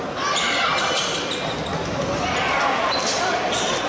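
Basketball being dribbled on a hardwood court amid the voices and noise of an indoor arena during a live game.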